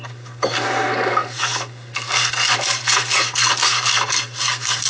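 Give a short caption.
Glass plating beads rattling and rolling inside Petri dishes as the agar plates are shaken back and forth to spread the cells.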